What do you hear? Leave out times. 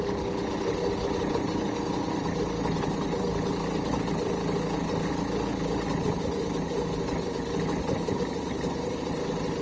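2003 Mercury 3.3 hp two-stroke outboard motor running steadily at low revs.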